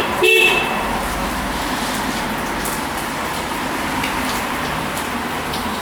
長濱鄉公所, Changbin Township - Rain
Rain, In the Square, Traffic Sound, Birds singing, Raindrops sound
Zoom H2n MS+XY
Taitung County, Changbin Township